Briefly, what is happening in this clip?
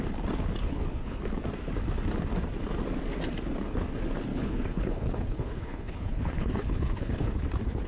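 YT Capra Core 3 MX mountain bike riding down a rough dirt trail: a steady rumble of tyres and wind on the microphone, with scattered sharp clicks and knocks from the bike over the bumps.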